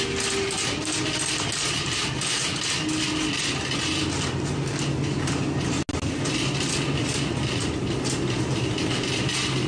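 Wire shopping cart pushed along a store floor, its bad wheels rattling and clacking in a fast, uneven clatter.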